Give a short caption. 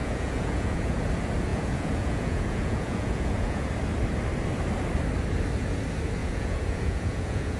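Swollen, muddy floodwater pouring over a wide rocky waterfall and rapids: a loud, steady rushing of white water without a break.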